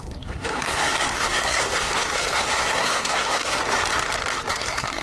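Sweet corn seed pouring from a paper bag into a corn planter's little plastic seed hopper: a dense, steady rattle of many small kernels, with a brief break just after it starts.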